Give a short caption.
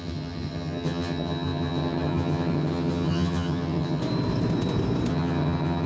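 Tram running along its line, heard from inside the car: a steady rumble of motors and wheels with a thin, steady high whine.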